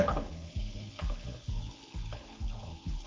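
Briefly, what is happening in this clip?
Margarine sizzling as it melts in a hot non-stick frying pan whose burner has been switched off. A spoon stirs it, clicking and scraping against the pan now and then.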